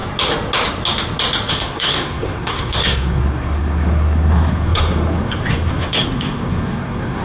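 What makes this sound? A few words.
metal chain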